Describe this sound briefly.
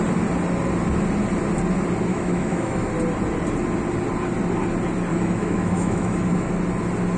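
MTR Tsuen Wan Line M-Train running, a steady rumble of wheels and traction motors with a few held tones, easing slightly in level.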